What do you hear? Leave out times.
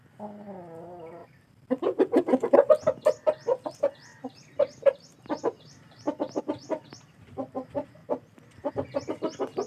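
Parrot-beak aseel rooster clucking in rapid runs of short notes.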